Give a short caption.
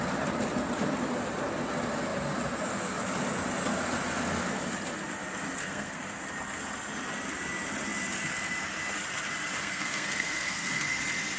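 Märklin H0 model trains running on the layout: a steady rolling rattle of wheels on the track with the hum of the locomotive motors.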